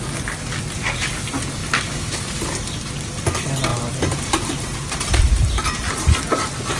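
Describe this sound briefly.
Foil-wrapped fish grilling on a bed of charcoal embers.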